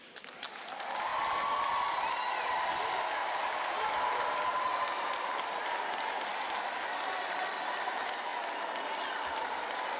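Audience applause in a hall: a few scattered claps, then full clapping that swells about half a second in and holds steady, with cheering and a long held call from the crowd over it.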